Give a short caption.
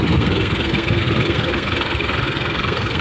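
A farm tractor's diesel engine running steadily under load as it pulls a cultivator through field soil.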